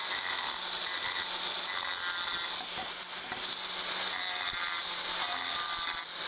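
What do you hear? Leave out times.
Small angle grinder with a diamond disc running steadily, grinding down the back of a ceramic tile. Its high whine is overlaid by a rasping grind that comes and goes as the disc is worked against the tile.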